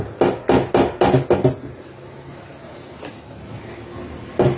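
Hands patting and pressing fekkas dough logs on a thin metal baking tray: a quick run of about nine light knocks within the first second and a half.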